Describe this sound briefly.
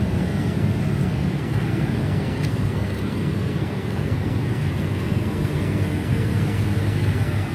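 Steady low rumble of distant city road traffic.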